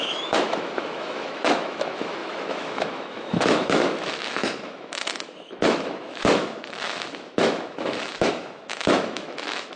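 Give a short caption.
Fireworks going off: an irregular string of sharp bangs and crackling pops.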